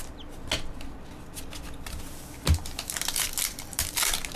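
Trading cards being handled and a foil card-pack wrapper crinkling and tearing open: a string of short, sharp rustles and clicks, busier in the second half.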